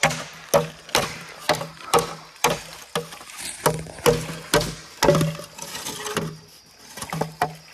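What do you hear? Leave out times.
Bamboo being chopped.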